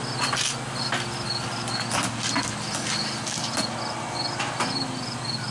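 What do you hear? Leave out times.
Small stones and grit scraping and clinking as a toy construction vehicle is pushed through loose gravel and dirt.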